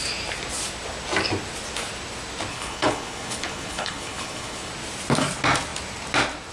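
Scattered light clicks and taps of plastic Play-Doh tools being handled against a wooden tabletop, with three sharper clicks close together near the end.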